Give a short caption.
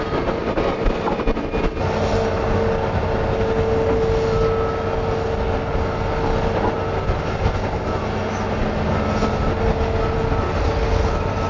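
Hitachi Zaxis hydraulic excavators digging and loading soil: diesel engine running under load with a steady whine from the hydraulics that swells and fades as the arm works.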